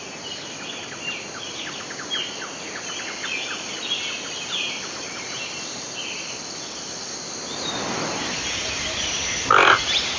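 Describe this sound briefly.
Rainforest ambience of birds chirping and calling.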